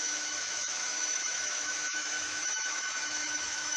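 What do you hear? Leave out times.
Cooling fans of an Arista 7150S-52 network switch running.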